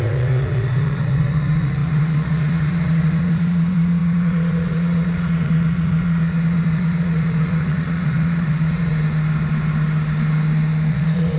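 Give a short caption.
BMW S1000R inline-four motorcycle engine running at steady cruising revs under a steady rush of wind.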